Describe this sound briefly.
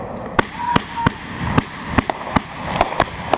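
Fireworks display: aerial shells and stars bursting in a dense, continuous run of sharp bangs and crackles, many in quick succession, with no gaps.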